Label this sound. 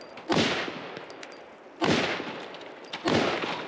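rifle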